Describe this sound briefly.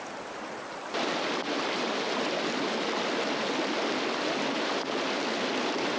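Shallow mountain river rushing over rocks.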